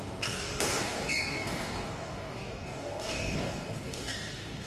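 Badminton play in a large hall: several sharp racket strikes on the shuttlecock, mixed with short high squeaks of sports shoes on the court mat.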